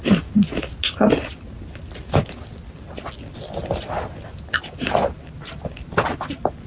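Close-up chewing and mouth smacking while eating, mixed with irregular clicks and scrapes of black plastic cutlery against a plastic takeout tray as food is cut.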